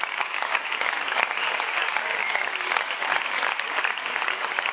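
Audience applauding steadily: dense clapping, with a few brief high calls over it.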